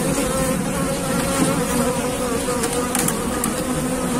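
Honeybees buzzing faintly and steadily around an open hive. A few light clicks of a hive tool against the wooden frames, about three seconds in.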